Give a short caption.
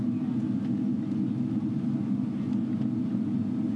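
Cabin noise inside a Boeing 777-300ER airliner in flight: an even, steady low rumble of engines and rushing air, with a faint steady hum above it.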